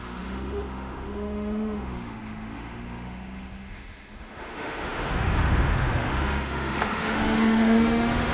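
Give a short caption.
Cars driving past on a wet, slushy road: an engine note whose pitch rises and drops a few times as it shifts, over a hiss of tyres on wet tarmac.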